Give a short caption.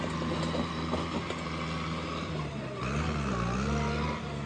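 Kubota M8540 tractor's diesel engine running while its front blade pushes soil.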